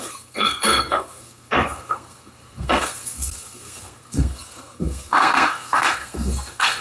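Altar vessels being handled: about a dozen irregular small clinks and knocks of metal and glass set down and moved on the altar. A few of the clinks ring briefly.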